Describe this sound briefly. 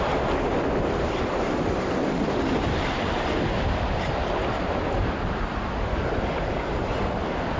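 Small surf breaking and washing up a sandy beach, with wind buffeting the microphone in a low, uneven rumble.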